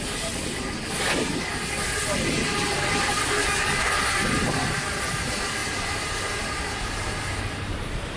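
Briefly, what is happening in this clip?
City street ambience: a steady hum of traffic with vehicles and scooters passing, and voices of people nearby.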